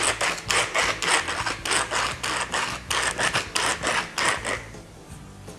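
Hand pepper mill grinding peppercorns: quick repeated twists grinding steadily, stopping about four and a half seconds in.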